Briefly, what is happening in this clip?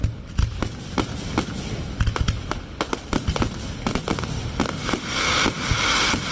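Aerial fireworks going off one after another: a steady run of bangs from bursting shells, with crackling between them.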